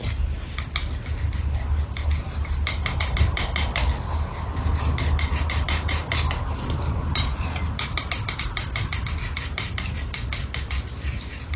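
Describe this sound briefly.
Steel palette knife scraping, mixing and spreading thick paint on a smooth surface.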